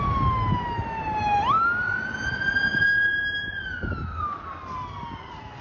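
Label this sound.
siren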